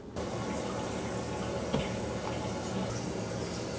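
Water hissing steadily through a sink's supply line and angle stop valve as the water supply is turned back on. The hiss starts abruptly just after the start, with a light click about two seconds in.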